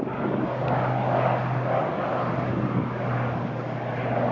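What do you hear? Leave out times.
PZL M28 Skytruck twin turboprop flying a display pass, its engines and propellers making a steady drone with a low, constant propeller tone.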